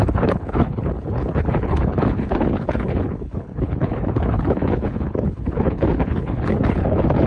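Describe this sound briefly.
Gale-force storm wind buffeting the camera microphone in loud gusts, with a few brief lulls.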